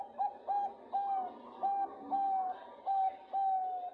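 Female zebra dove of the Thai 'perkutut bangkok' strain cooing to call a male: a few short, quick notes and then five longer, evenly spaced notes, each dipping slightly in pitch at its end.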